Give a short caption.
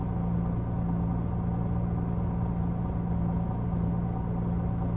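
MAN Lion's City Hybrid bus's six-cylinder MAN D 2066 diesel engine idling steadily.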